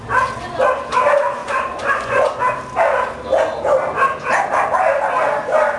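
A dog vocalizing in short, repeated sounds, about two a second, while mouthing a tennis ball.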